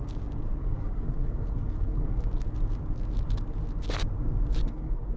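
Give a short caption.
Interior noise of a Nissan sedan on the move.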